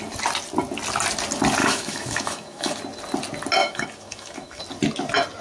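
Wet squelching and smacking of raw chicken wings being kneaded by gloved hands in an oily marinade in a glass bowl, with one sharper click about two-thirds of the way through.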